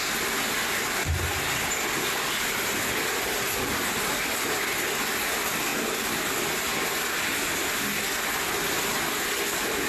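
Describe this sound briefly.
Steady rushing hiss of a gas-fired soybean steamer. A few dull knocks come through it.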